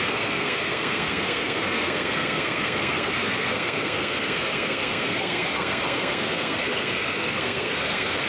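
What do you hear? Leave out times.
Water pouring over a concrete dam spillway and churning in the river below: a steady, unbroken rush of falling water.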